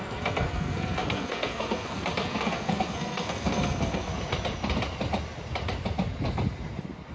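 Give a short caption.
JR Marine Liner rapid electric train passing close by, its wheels clattering over the rails.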